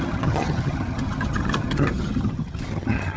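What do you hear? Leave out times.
A vehicle engine idling.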